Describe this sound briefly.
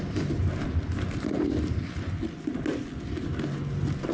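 Handling noise of a leather bag strap being fastened by hand: small clicks and rustles from its metal clasp fitting.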